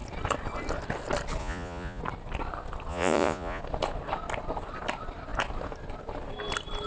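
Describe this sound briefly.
Close-miked chewing and mouth smacking of someone eating rice and soft curries by hand, a steady run of small wet clicks.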